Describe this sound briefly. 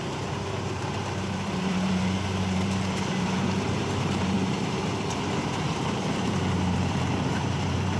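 Kubota rice combine harvester's diesel engine and threshing machinery running steadily under load as it cuts rice and crawls through deep mud, a low engine hum swelling and easing slightly over a constant mechanical noise.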